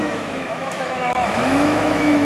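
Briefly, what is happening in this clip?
Dieci telehandler's diesel engine revving up and down over and over as the machine works, with a couple of sharp knocks.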